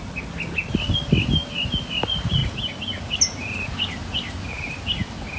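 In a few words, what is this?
songbird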